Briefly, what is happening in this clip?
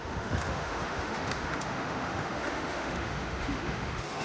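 A steady wash of wind and sea noise.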